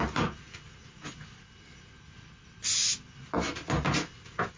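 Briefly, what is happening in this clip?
Rusty steel hand vise being worked by hand: scattered metal clicks and clinks as it is handled and its screw is turned with pliers.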